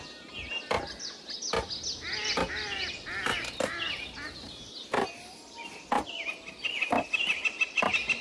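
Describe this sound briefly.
Sharp knocks at irregular intervals, like a tool striking while material is worked, with birds chirping throughout.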